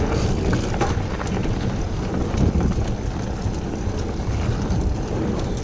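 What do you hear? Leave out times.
Wind buffeting the microphone over the rolling tyre and trail noise of a mountain bike riding singletrack, with scattered clicks and rattles from the bike.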